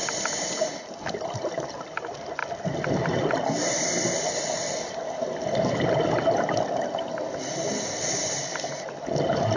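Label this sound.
scuba regulator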